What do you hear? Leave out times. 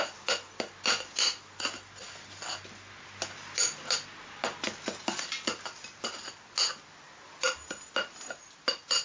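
Hot castings being knocked out of sand moulds into a galvanised metal tub: a metal rod and the wooden flasks knocking against the tub, the sand and the cast metal, giving many sharp clinks and knocks.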